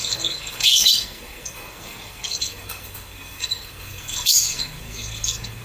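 Lovebird chirping in short, sharp, high-pitched calls: a loud double chirp about a second in, a loud chirp at about four and a half seconds, and softer chirps in between.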